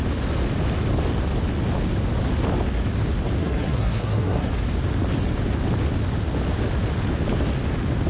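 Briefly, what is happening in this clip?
Steady wind rush on the microphone of a motorcycle cruising at highway speed, with the bike's running and road noise underneath; a constant deep rumble with no change in pace.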